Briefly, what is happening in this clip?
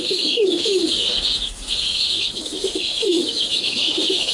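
A brood of Wyandotte bantam chicks peeping in a continuous high chorus.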